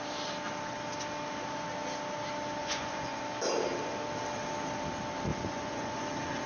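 Steady hum of a large car ferry's machinery, with several steady tones in it. About three and a half seconds in comes a single sharp clank that rings briefly, and a duller thump follows near the end.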